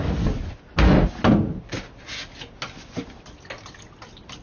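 A front-loading Electrolux washing machine being loaded: fabric rustles, then the door shuts with a thud about a second in, followed by a second knock. Light clicks and knocks follow as the detergent dispenser drawer is handled.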